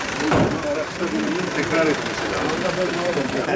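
People talking over the steady idle of a Mercedes-Benz Sprinter minibus engine, with one sharp thump about half a second in.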